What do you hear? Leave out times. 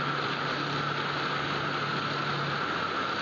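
Steady mechanical drone of heavy-duty industrial sewing machines and their motors running on a bulk-bag sewing floor.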